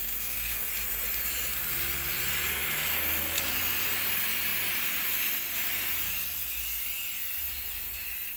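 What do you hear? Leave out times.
Aerosol spray paint can hissing in long bursts.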